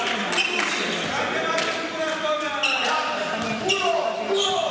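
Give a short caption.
A basketball bouncing on a gym floor during play, the sharp bounces echoing in a large sports hall, with the shouting voices of players and spectators throughout.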